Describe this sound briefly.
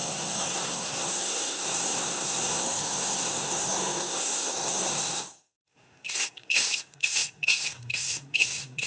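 Air-fed spray gun hissing in two long bursts as coating is sprayed onto a cast-iron lock faceplate, with a compressor humming between them.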